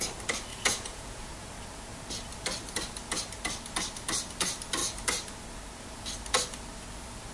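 A trigger spray bottle of stove-glass cleaner squeezed again and again: about a dozen short, faint spritzes at an uneven pace, with a longer gap before the last one near the end.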